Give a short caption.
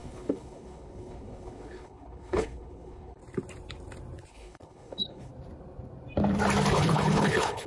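Light plastic clicks and knocks.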